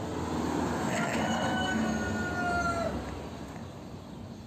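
A vehicle passing, with a high squeal held for about two seconds that sinks slightly in pitch as the rumble swells and fades.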